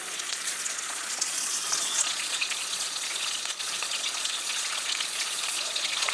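A large rohu (rui) fish head shallow-frying in hot oil in a non-stick kadai: a steady sizzle with fine crackles and spits throughout. This is the first side frying.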